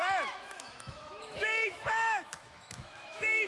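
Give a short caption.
Basketball shoes squeaking on a hardwood gym floor during play.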